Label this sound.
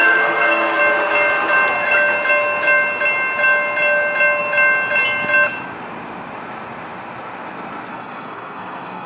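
crossing bell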